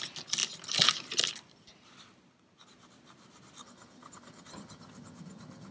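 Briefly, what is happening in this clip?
Coloured pencil scratching across shrink plastic in short bursts of strokes.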